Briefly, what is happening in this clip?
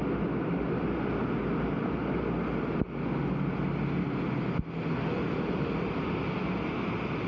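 Steady rushing of muddy floodwater running along a street curb toward a clogged drain, with a few brief gaps.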